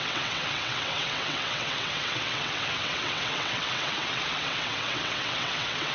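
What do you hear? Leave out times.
Steady rain falling on palm fronds and garden foliage: an even hiss with a few sharper drop ticks now and then.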